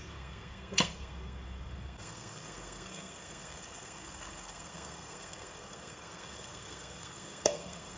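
Vegetable kurma simmering in a stainless steel pan, with a steady faint hiss of bubbling. A sharp metallic clink comes about a second in, and a duller knock near the end as boiled potatoes go into the pan.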